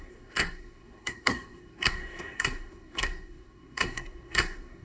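Sharp clicks, about two a second and unevenly spaced, from a wrench being worked on a rifle's action screw.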